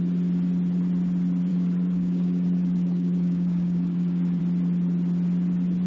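Jet ski engine running at a steady cruising speed: a constant, unchanging drone under an even rush of wind and water noise.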